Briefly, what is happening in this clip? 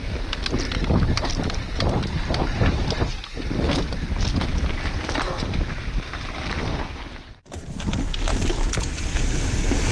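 Mountain bike ridden fast over dirt and rocky singletrack: wind buffeting the microphone and tyres rumbling, with many short rattles and knocks from the bike over bumps.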